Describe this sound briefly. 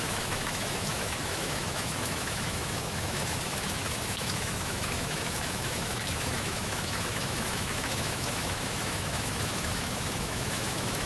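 Steady rain falling: an even hiss of rain with a few faint drop ticks here and there.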